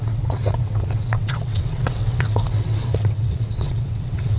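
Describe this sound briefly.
Close-up chewing and mouth sounds of a man eating toast.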